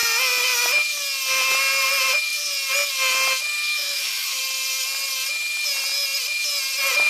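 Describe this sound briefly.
A power grinder runs on a cast metal coin, with rough grinding that comes and goes over a steady motor tone.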